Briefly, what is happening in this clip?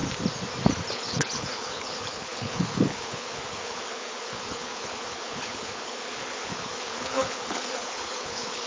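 Swarm of honey bees flying around their hives, a steady buzzing hum from many bees at once; newly installed bees are making orientation flights around their new hives.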